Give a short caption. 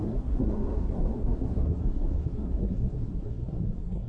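A low, dense rumble with a crackling texture, like rolling thunder and rain.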